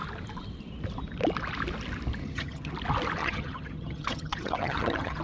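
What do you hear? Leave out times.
Water lapping and trickling against the hull of a small inflatable boat as it turns slowly on a lake, with scattered light splashes and knocks.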